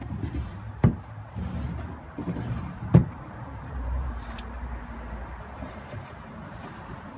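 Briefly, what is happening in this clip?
Wooden drawers of a Henredon Heritage chest sliding open and shut, the wood rubbing on its runners, with several sharp wooden knocks as drawers and a cabinet door close.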